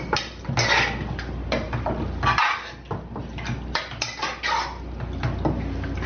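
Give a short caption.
A metal spoon clinking and scraping against a large metal pot as raw chicken pieces are mixed with seasoning, in quick irregular strokes.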